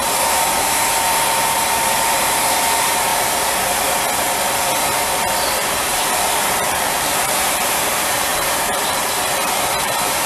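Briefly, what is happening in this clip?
Spray tan machine's turbine blower running steadily as the tanning solution is sprayed, a continuous whooshing hiss with a faint steady whine.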